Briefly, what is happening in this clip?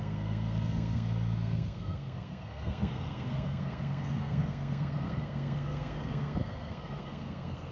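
Diesel engine of a semi-truck tractor running steadily.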